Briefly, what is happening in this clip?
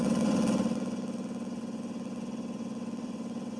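Compressed air hissing steadily out of the tanks.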